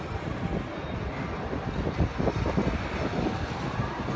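Steady low rumbling noise with irregular gusty buffeting, heard from inside a moving swinging Ferris wheel gondola high above the park: wind on the microphone mixed with the ride's running noise.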